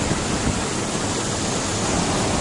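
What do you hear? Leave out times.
Water spilling over a low concrete weir across a river.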